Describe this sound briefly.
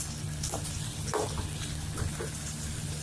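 A spatula stirring and scraping through sliced snake gourd and boiled chickpeas in a frying pan, with irregular clicks and knocks against the pan. The food fries quietly underneath, over a faint steady hum.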